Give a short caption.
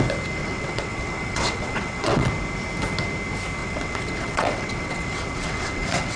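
Cardboard box being slit open with a folding pocket knife and handled: scattered sharp clicks and knocks.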